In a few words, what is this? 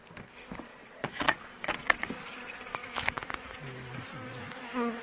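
honeybees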